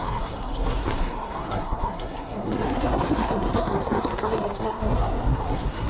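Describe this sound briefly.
Fat-tire e-bike riding over a rocky trail.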